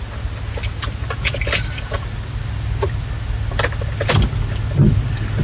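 Low steady rumble of a car idling, heard inside the cabin, with scattered light clicks and jingles. Right at the end a locomotive air horn starts sounding loudly.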